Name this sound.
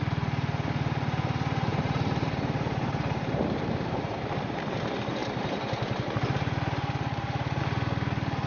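motorcycle engine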